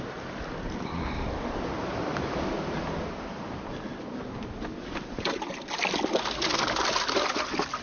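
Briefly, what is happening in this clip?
Sea surf washing against a rocky shore, a steady rushing wash, with wind on the microphone.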